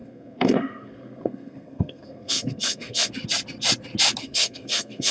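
Brisk scrubbing strokes on a phone circuit board as it is cleaned with alcohol: a rapid, even run of short scratchy strokes, about four a second, starting about two seconds in. A single sharp knock comes near the start.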